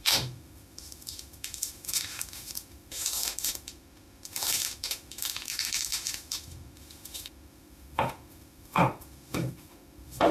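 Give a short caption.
A knife cuts into a sausage's plastic casing, and the casing is torn and peeled off with a crinkly tearing noise.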